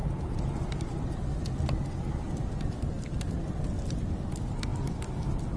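Steady low wind rumble with sparse, irregular crackles and pops from a wood fire burning in a fireplace.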